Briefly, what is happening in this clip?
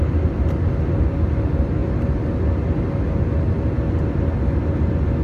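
Airbus A320 engines and the air rushing past the fuselage, heard inside the cabin during the climb after takeoff: a steady low rumble with a few faint steady tones over it.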